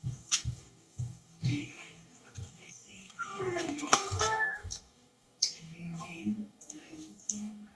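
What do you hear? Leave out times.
Close-up eating sounds from a woman biting into and chewing a soft sub roll with vegetables: irregular wet chewing, mouth clicks and lip smacks.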